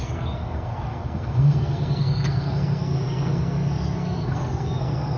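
Outdoor arena ambience: a steady low hum starts about one and a half seconds in and carries on to near the end, with scattered faint bird chirps and a thin high whistle above it.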